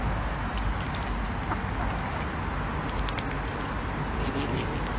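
Mute swans dabbling at the water's surface as they feed, making small wet clicks and splashes: a cluster about three seconds in and another near the end. A steady background noise runs under them.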